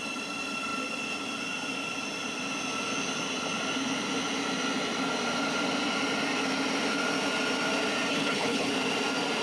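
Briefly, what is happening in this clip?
Thameslink Class 700 electric multiple unit moving along the platform line, its traction equipment giving a steady whine of several high tones over the rumble of wheels on rail.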